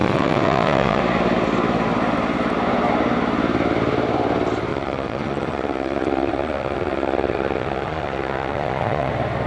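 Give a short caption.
Bell Boeing MV-22B Osprey tiltrotor in helicopter mode on a low landing approach: the loud, steady sound of its two proprotors and turboshaft engines.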